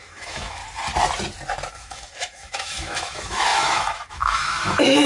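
Stiff diamond painting canvas with its plastic release film rustling and crinkling as it is unrolled from a tight roll and handled, with a short vocal sound near the end.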